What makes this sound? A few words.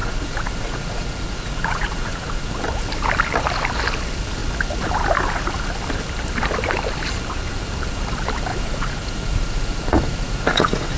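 kayak paddle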